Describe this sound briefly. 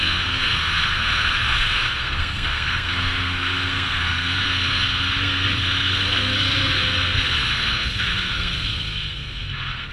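Arctic Cat Z1 Turbo snowmobile's 1,056 cc turbocharged four-stroke engine running under way, its pitch rising and falling with the throttle.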